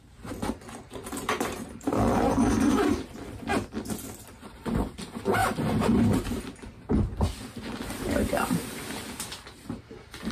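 A Maine Coon cat vocalizing several times, loudest about two seconds in, while it is handled into a soft fabric carrier, with rustling of the carrier's fabric and mesh.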